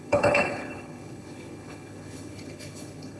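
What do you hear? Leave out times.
Kitchenware handled on a counter: a few light clicks.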